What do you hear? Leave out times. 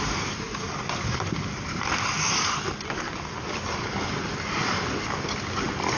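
Ice hockey skates scraping and carving on the ice, swelling as players skate hard near the net. Sharp clacks of sticks and puck come through now and then.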